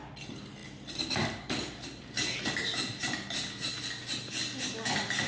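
Serrated bread knife sawing and scraping at a block of clear ice, in rapid repeated rasping strokes that begin about a second in.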